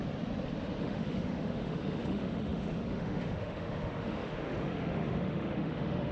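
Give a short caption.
Steady low rumble of wind on the microphone mixed with ocean surf washing over the rocky reef.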